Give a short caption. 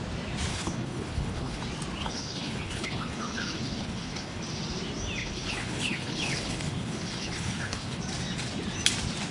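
Birds chirping and calling all around, many short falling chirps over a repeating buzzy note.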